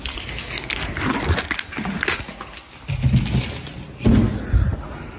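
Handling noise from a hand-held phone rubbing against a fleece jacket, with scattered knocks and clicks and one loud thump a little past four seconds in.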